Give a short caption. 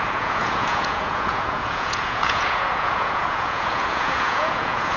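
Ice hockey play heard up close on the ice: skate blades scraping and carving the ice in a steady hiss.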